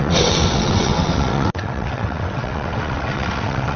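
Steady low rumble of a car cabin, with a loud breathy rush of air close to the microphone lasting just over a second, starting a moment in. The sound drops out briefly about halfway through.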